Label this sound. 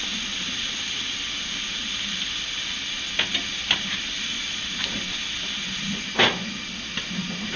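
grill sizzle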